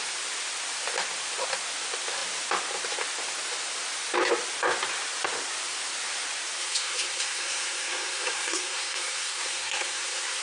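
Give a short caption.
Irregular clatters, clicks and knocks of kitchen containers and utensils being handled while food is prepared for cooking, over a steady hiss.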